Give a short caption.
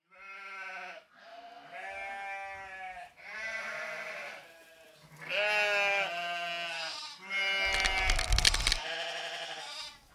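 Animal bleating.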